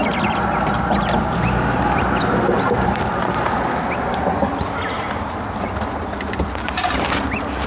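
Quail in a shavings-bedded pen making faint, scattered soft chirps and clucks, with a few small clicks.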